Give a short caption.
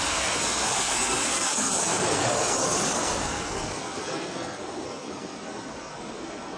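Boeing 737 jet airliner on low final approach passing close overhead.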